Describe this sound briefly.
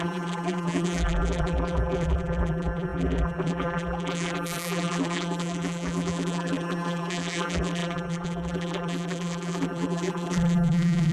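Wind on the microphone and sea ambience, with a few faint clicks from handling the spinning rod and reel.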